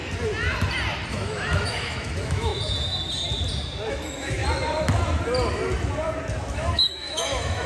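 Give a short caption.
Basketball game sounds in a gym hall: players and spectators shouting and talking, with a basketball dribbling on the hardwood court.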